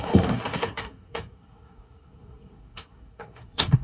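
A brief rustle, then a handful of sharp clicks from the TV set's push-button controls being pressed, the loudest a heavier clunk just before the end.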